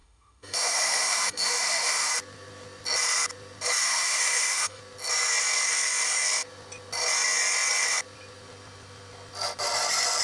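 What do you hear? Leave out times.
Bench grinder motor running with a steady hum while a small square steel tool bit is pressed to the grinding wheel in repeated passes.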